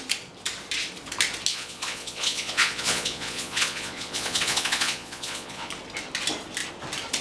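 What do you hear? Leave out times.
A group of dogs playing, their claws clicking and scrabbling on a hard, slick floor.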